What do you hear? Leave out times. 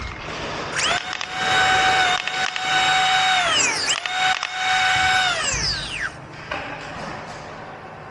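Flywheel foam-dart blaster motors spinning up and down.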